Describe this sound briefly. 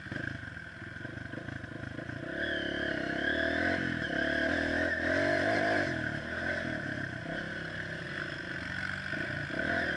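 Honda CRF230F dirt bike's single-cylinder four-stroke engine running under way on a dirt trail, the throttle opening and easing off.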